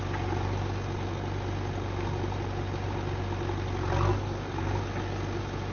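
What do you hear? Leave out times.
Heavy diesel engine idling steadily, with a few brief louder moments over the half minute.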